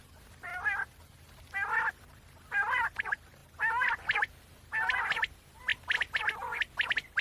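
Common quail calling: a run of short calls about once a second, breaking into quicker, sharper notes several a second over the last two seconds.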